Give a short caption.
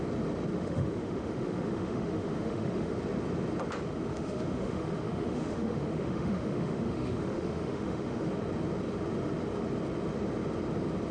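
Loud, steady drone of running machinery with a constant hum, and a few faint clicks as the compressor's wiring is handled.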